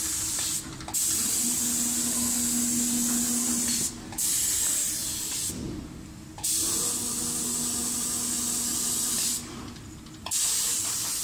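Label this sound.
spray gun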